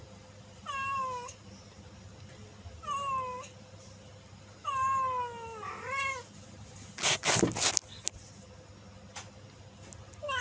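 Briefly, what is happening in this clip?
Domestic cat meowing repeatedly.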